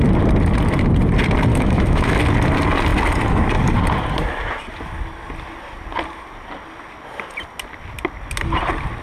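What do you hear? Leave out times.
Mountain bike descending dirt singletrack at speed: wind buffeting the microphone and the tyres and frame rattling over the trail make a loud, rough rumble.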